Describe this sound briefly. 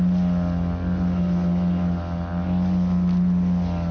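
Backpack petrol brush cutter running at high throttle while its 45 cm blade cuts waist-high cogon grass.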